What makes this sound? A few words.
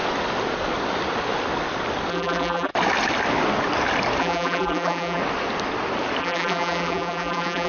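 river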